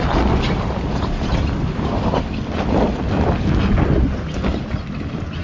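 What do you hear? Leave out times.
A four-wheel drive towing a trailer crawls over a rough dirt track: irregular knocks, clunks and creaks over a steady low rumble of engine and tyres.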